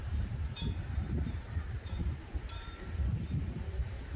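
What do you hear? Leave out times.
Wind buffeting the microphone as uneven low rumbling gusts.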